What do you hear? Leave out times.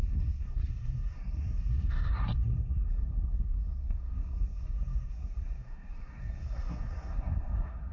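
Wind buffeting the microphone in gusts, over the faint, high, steady whine of a radio-controlled model Cessna's motor flying overhead. A few short knocks break through.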